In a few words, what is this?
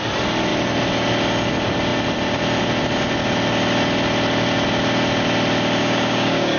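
diesel engine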